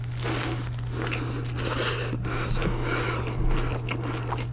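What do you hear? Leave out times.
Close-miked chewing of a mouthful of burger: irregular wet mouth clicks and soft crunches, over a steady low hum.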